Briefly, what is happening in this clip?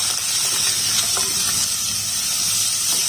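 Chopped onions sizzling in hot oil in a nonstick pan: a steady frying hiss, with a few light clicks.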